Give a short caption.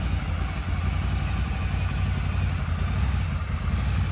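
Ducati Scrambler 800's 803cc V-twin idling steadily through its standard shotgun exhaust, just after being started.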